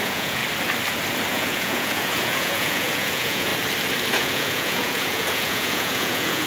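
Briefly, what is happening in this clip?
Heavy rain and hail pelting a paved yard: a steady, dense hiss with a few sharper ticks of stones striking.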